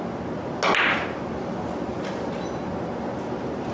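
Three-cushion billiards shot: a loud, sharp double click as the cue strikes the ball about a second in, then a couple of faint clicks as the balls meet.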